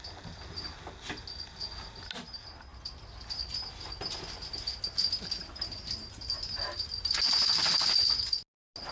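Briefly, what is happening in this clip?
A Rhodesian Ridgeback and a small white dog play-fighting on a blanket-covered sofa.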